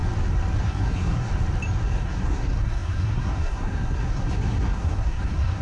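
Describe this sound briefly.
Wind rushing over the microphone of a handlebar-mounted camera on a road bike descending fast: a loud, steady, buffeting rumble, with a faint steady hum from the bike's rolling above it.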